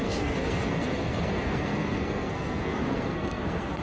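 Electric commuter train running on the rails with a steady low rumble.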